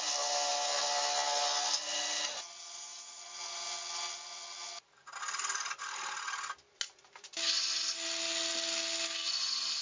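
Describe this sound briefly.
Wood lathe running while a turning tool cuts a small wooden piece held in its metal chuck.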